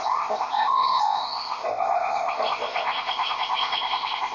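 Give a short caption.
Tropical rainforest chorus of many animals calling at once: rapid pulsed trills keep going under many short, sharply rising calls and whistles.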